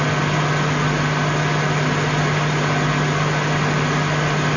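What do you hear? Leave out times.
A steady low hum over an even, faint hiss, unchanging throughout.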